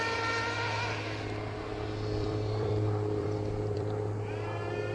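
Traxxas Nitro 4-Tec 3.3 RC car's small glow-fuel nitro engine screaming at high revs and fading about a second in as the car speeds off, then running on more quietly and revving up again with a rising whine near the end.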